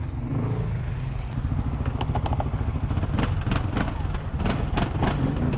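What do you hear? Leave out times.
CFMoto 600 cc quad's engine running at low, varying revs while it crawls over rough off-road ground, with frequent knocks and rattles.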